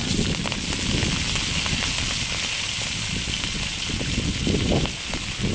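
Fresh greens tipped into hot garlic oil in a pan, setting off a burst of sizzling that settles into a steady loud hiss of stir-frying, with scattered light clicks.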